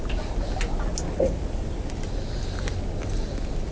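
Low steady rumble of wind and water around a small boat, with a few faint clicks and handling sounds and one short squeak about one and a half seconds in.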